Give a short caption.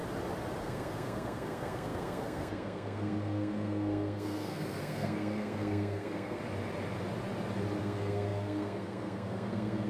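Car assembly plant machinery: a steady mechanical noise with electric motor hums and high whines, changing abruptly several times.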